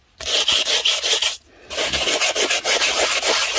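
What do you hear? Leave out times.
A small sanding block rubbed in quick back-and-forth strokes over embossed, alcohol-ink-coloured cardstock, a dry scratchy scuffing that takes the ink off the raised embossed lines.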